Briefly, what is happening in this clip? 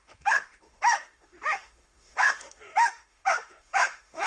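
Malinois–German Shepherd cross barking at a bite-suit decoy while held back on a leash, in protection-work agitation.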